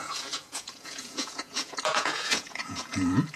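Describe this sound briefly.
A person biting and chewing a soft burger bun, with a few sharp knocks and rustles from handling the paper food bowl.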